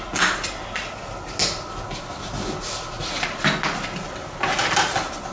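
Sheets of thin wood veneer being slid, pressed and shuffled by hand on a workbench: a series of short scrapes and rustles, with a quick cluster of them near the end.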